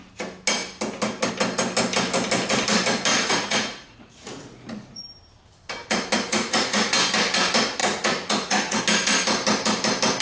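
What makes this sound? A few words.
hammer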